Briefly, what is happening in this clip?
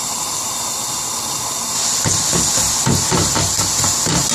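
Spiced egg-and-flour pancake batter frying in oil on a hot black pan, a steady sizzle.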